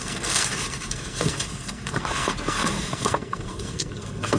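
Tissue paper rustling and crinkling as it is pulled out of a paper gift bag, with a series of short sharp crinkles and taps as a small wrapped box is lifted out.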